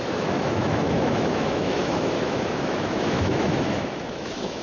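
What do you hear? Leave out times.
Sea waves washing in.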